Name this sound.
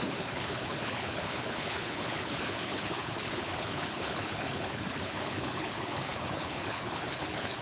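freight train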